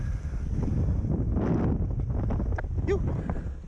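Heavy wind buffeting on the microphone of a camera on a foiling stand-up paddleboard: a loud, steady low rumble, with a louder rush about one and a half seconds in. Near the end the rider exhales a breathy "phew".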